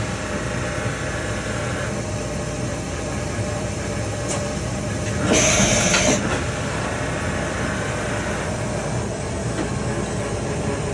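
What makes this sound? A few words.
machining center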